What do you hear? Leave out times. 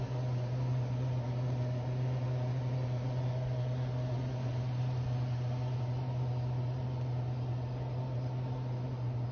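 Steady low machine hum with a few higher tones held over it, unchanging throughout.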